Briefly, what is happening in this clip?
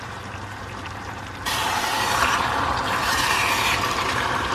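Chicken stock poured into a hot frying pan of chicken pieces and spices.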